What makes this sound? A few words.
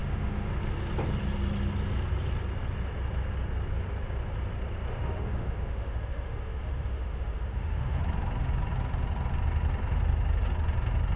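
tow tractor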